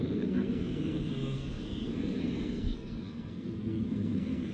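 JetCat P400-Pro-LN model jet turbine running at low power as the large RC jet taxis, a steady low rumble with a faint high whine that drifts up and down in pitch.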